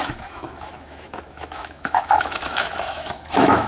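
Hard drive packaging being handled: a cardboard box opened and a drive in an anti-static bag with plastic end caps lifted out, making soft rustling, crinkling and light scraping, with a louder rustle about three and a half seconds in.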